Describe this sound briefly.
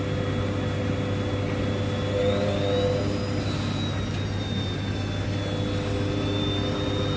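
Hoover front-loading washing machine with its drum turning wet laundry.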